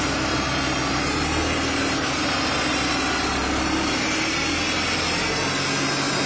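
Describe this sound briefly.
Big farm tractors' diesel engines, a Massey Ferguson 7618 and a Claas Arion 540, running loud in mud with straight-piped exhaust, the engine note shifting in pitch.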